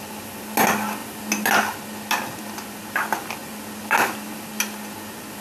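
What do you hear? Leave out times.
Metal spoon knocking and clinking against the side of an enamel pot while stirring apricot jam.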